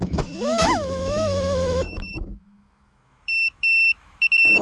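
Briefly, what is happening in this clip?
FPV quadcopter's motors whining, the pitch rising and falling with the throttle.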